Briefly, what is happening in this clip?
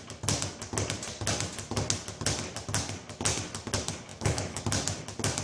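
Speed bag being punched continuously, rebounding off its round platform in a fast, steady rattle of strikes.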